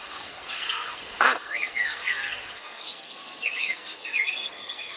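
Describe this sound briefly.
Wild birds chirping and calling outdoors: short whistled notes and brief glides.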